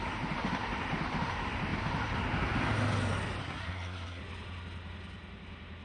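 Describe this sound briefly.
Steam locomotive 70000 Britannia, a BR Standard Class 7 two-cylinder Pacific, hauling a train of coaches.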